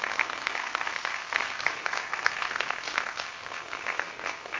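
Audience applauding: a steady patter of many separate hand claps.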